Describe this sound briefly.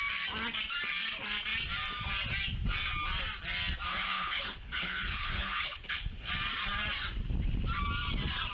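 A flock of white domestic geese honking loudly.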